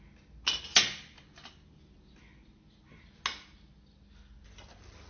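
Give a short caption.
Sharp clicks and snaps from the plastic and metal fittings of a folding tripod easel stand being handled during assembly.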